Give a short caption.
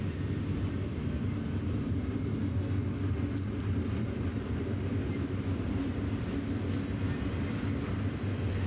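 Double-stack intermodal well cars of a freight train rolling past: a steady rumble of wheels on rail.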